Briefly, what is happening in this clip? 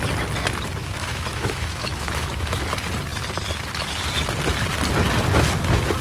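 Strong wind in a sandstorm, a steady low rumble of gusts buffeting the microphone, with many scattered ticks and taps like grains striking tent fabric.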